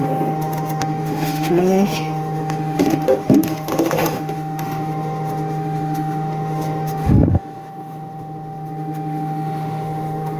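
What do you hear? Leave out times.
Steady electrical hum with several fixed tones from workbench equipment.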